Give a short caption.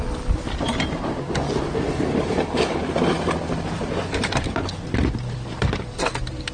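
Scattered clicks, taps and rustling from hands and tools working on parts at a car's steering column.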